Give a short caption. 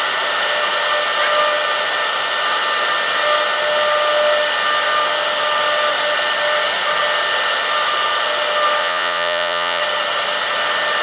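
CNC router spindle running at high speed with a steady whine, its bit carving a block of wood turned on a rotary-axis chuck.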